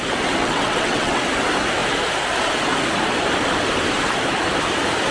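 A steady rushing noise, even throughout, with no distinct tones or knocks.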